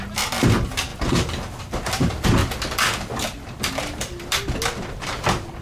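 Thumps and knocks of a person climbing a wooden ladder, with the two heaviest about a second in and midway.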